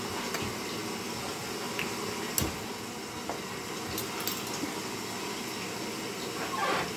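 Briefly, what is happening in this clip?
A steady background hiss.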